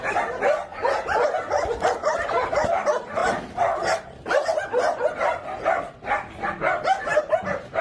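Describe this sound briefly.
A chorus of many dogs barking and yipping at once, overlapping without a break.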